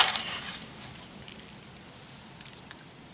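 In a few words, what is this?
soil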